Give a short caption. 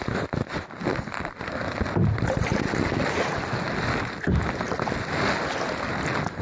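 A kayak being paddled on calm water: irregular water splashes and drips from the paddle, with a few sharper knocks, over wind noise on the microphone.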